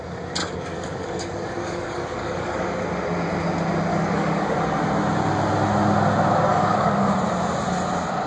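A vehicle passing by: a steady engine-and-road noise builds slowly over several seconds, is loudest about six seconds in, then eases off. A sharp click comes right at the start.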